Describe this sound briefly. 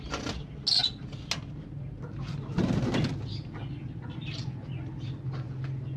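Backyard coop birds.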